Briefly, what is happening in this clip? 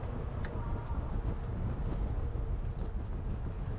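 Steady low wind rumble buffeting the microphone of a moving bicycle, mixed with road and tyre noise.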